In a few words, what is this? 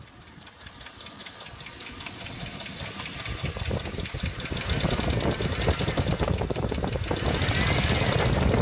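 truck engine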